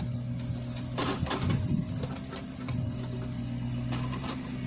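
An engine running steadily with a low, even hum. Short scraping clicks come through about a second in and again about four seconds in, as a knife cuts the peel off a papaya.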